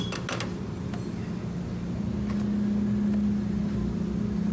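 Two sharp metallic clacks in quick succession as a stainless magnetic parts tray is set onto the steel tool cart, followed by a steady mechanical hum with a low tone that grows louder about two seconds in.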